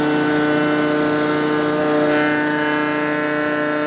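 Table-mounted router running at full speed with a steady high whine while a rail end is fed past the bit on a sliding jig to cut a tenon. A harsher cutting noise joins about two seconds in.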